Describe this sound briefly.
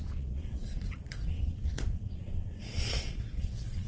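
Oracle cards being handled and laid down one at a time on a cloth-covered stack: soft sliding and rustling.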